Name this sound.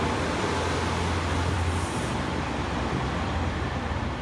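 diesel train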